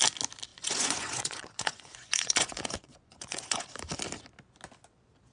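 Foil-lined trading-card booster pack wrapper being torn open and crinkled as the cards are pulled out, a run of irregular crackles that stops about four and a half seconds in.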